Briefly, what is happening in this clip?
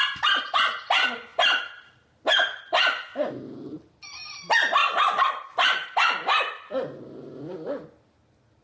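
Shih tzu barking in quick runs of three to five sharp barks, with low growls between some of the runs.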